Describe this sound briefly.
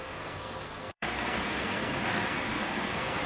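Steady industrial din of a spring factory floor: an even rushing hum of machinery with faint steady tones.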